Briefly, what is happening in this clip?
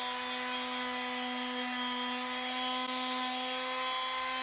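Electric palm sander with 80-grit sandpaper running on painted wood, a steady motor hum whose pitch wavers slightly as the sander is worked along the frame.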